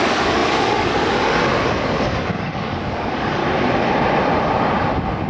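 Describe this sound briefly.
Boeing 737-800 jet engines on landing approach, growing louder as the airliner flies low overhead.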